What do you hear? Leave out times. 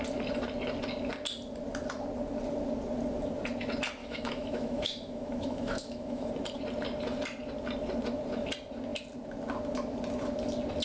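Close-miked eating of king crab claws in butter sauce: wet squishing and smacking, with frequent short clicks and cracks as the shells are worked open. A steady low hum runs underneath.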